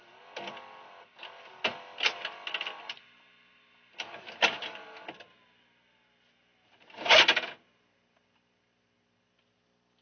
VHS eject
Sound of a VHS tape being ejected.
Eject, Videotape, VHS